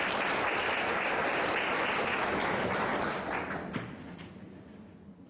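Audience applauding, with dense clapping that thins out and dies away over the last couple of seconds.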